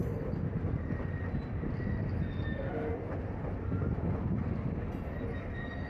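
Freight train hopper cars rolling past on the rails: a steady rumble and clatter of steel wheels over the track, with short squeals of the wheels here and there.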